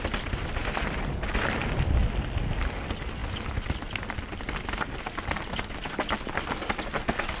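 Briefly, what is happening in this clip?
Mountain bike riding fast down rocky singletrack: a dense low rumble with tyres crunching over stones and the bike rattling in quick, irregular knocks.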